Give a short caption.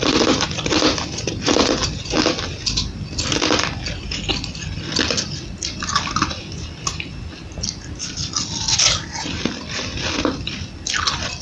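Ice chunks being bitten and chewed close to the microphone, a string of sharp crunches.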